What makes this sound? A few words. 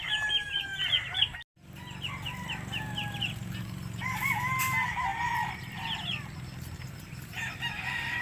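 chicken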